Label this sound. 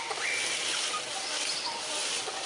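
bird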